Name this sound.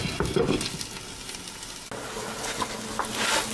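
frying pan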